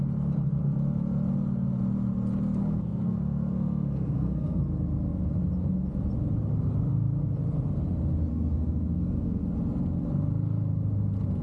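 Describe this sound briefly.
A vehicle's engine running steadily at low revs for the whole stretch, its pitch drifting slightly up and down.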